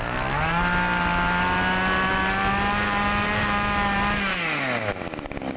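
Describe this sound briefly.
Zenoah two-stroke brush-cutter engine idling.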